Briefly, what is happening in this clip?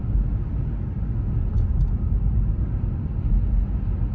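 Car driving on town streets.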